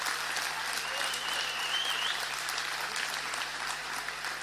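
Audience applauding: a steady patter of many hands clapping that eases a little toward the end, with a brief high whistle rising through it near the middle.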